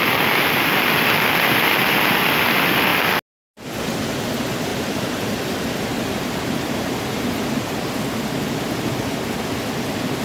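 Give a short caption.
Cold lahar floodwater rushing down a river channel: a loud, steady roar of churning water.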